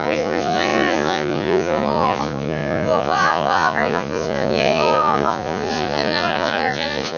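A group of people chattering at once in a room, several voices overlapping with no single voice standing out.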